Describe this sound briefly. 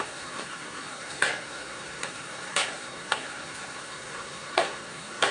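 A utensil scraping and tapping against plastic pet bowls while canned cat food is portioned out, giving irregular sharp clicks, a dozen or more, over a steady electrical hum.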